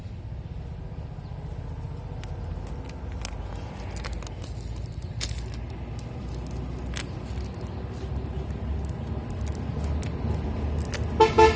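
Low rumble of road traffic with a few light clicks, then two short vehicle-horn toots close together near the end, followed by a loud rush of noise.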